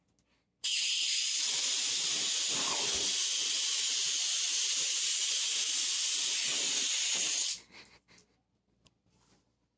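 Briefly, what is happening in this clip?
Compressed air hissing steadily out of a nozzle in two long blasts.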